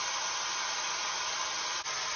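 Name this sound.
hiss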